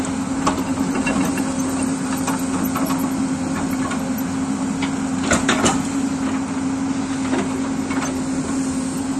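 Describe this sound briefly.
Hyundai crawler excavator's diesel engine running steadily under load while its bucket digs into a rocky hillside. Scattered knocks and clatter of bucket teeth and stones sound over it.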